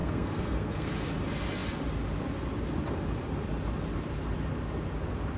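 Hitachi ZAXIS 210K hydraulic excavator's diesel engine running steadily, with three short hisses about half a second in.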